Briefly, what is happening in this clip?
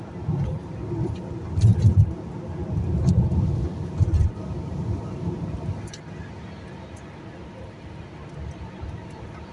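Road noise inside a moving car's cabin: a low rumble of tyres and engine.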